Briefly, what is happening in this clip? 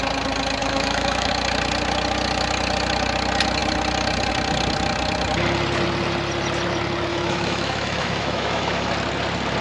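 Farmall M tractor's four-cylinder gasoline engine running steadily while belt-driving a flood-water pump.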